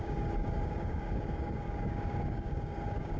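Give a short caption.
Motorcycle engine running at a steady cruise on the road, its note holding fairly even with small shifts in pitch, under a constant low rumble of wind and road noise on the onboard microphone.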